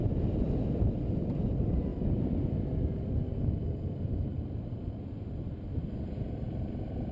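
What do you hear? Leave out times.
Motorcycle riding at road speed, heard from an on-board camera: a steady mix of engine and wind rushing over the microphone, with the engine note rising now and then as the throttle opens.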